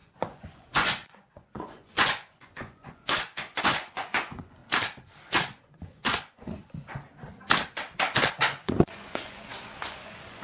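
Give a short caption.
Nail gun firing brads into a pine frame.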